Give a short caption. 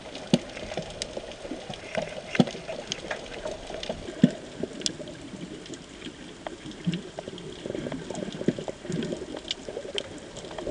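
Underwater sound picked up by an action camera in its waterproof housing: a muffled, steady water hum with scattered sharp clicks and crackles.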